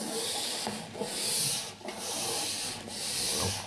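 Four rubbing strokes, about one a second, each lasting most of a second, as hands work a blanking plate into a server rack's mounting rails.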